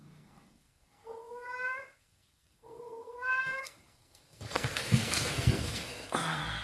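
Bengal cat giving two drawn-out, wavering meows, each under a second long, in a tense standoff with another cat. About a second later comes a louder, harsh, noisy sound lasting about two seconds.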